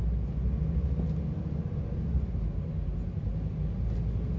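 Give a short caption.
Scania N250UD double-decker bus on the move, heard from the upper deck: a steady low rumble of its five-cylinder diesel and the road, with a faint whine that climbs in pitch as the bus gathers speed and later falls away as it slows. There are a couple of brief knocks from the body.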